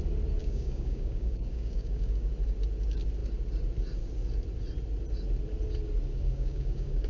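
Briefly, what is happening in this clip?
Mercedes-Benz SLK 55 AMG's V8 engine rumbling at town speed, heard from a dashcam on the car, with tyre and road noise underneath.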